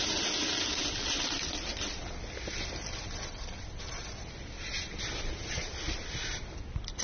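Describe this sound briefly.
Dry leaves and dirt rustling and scraping as they are handled by hand.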